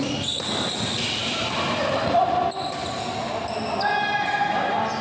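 Badminton doubles rally in a large hall: rackets striking the shuttlecock among the players' footwork on the court.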